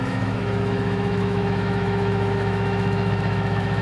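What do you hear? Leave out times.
New Holland TN75F tractor's diesel engine running steadily while pulling a rototiller, heard from inside the cab.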